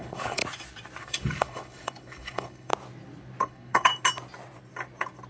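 Steel pulley holder tool clinking and clattering against the crankshaft pulley and its bolt as it is fitted by hand. Irregular sharp metallic clinks, with a quick cluster and a brief ring about three and a half seconds in.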